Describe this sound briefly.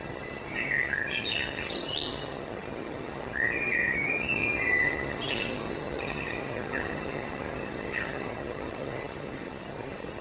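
Birdsong.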